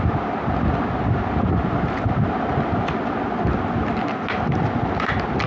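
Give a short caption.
Kitchen knife cutting and prying open a stiff clear plastic blister pack: irregular crackling, scraping and snapping of the plastic, with handling knocks throughout.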